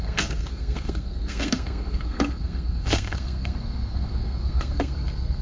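Footsteps of a person walking, one step roughly every second, over a steady low rumble.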